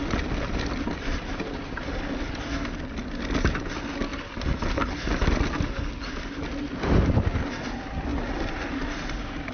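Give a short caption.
Electric mountain bike ridden down a dry, rutted dirt trail: a continuous rush of tyres on loose dirt, with frequent knocks and rattles from the bike over bumps and a steady low hum underneath.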